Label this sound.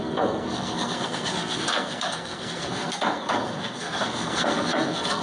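hammer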